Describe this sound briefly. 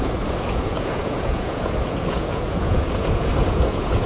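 Wind buffeting the microphone over rough surf, with a center-console boat's outboard motors running through the waves.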